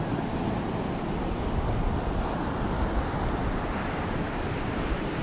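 Ocean surf breaking and washing up the sand, a steady rush that swells about halfway through, with wind rumbling on the microphone underneath.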